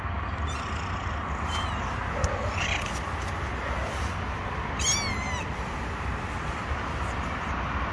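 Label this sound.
kitten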